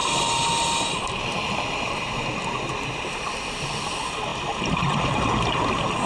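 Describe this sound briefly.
Scuba diver breathing through a regulator underwater: a hiss on each inhalation.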